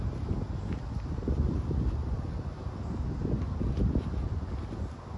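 Wind buffeting the camera microphone: an uneven low rumble that swells and eases, with a few faint clicks.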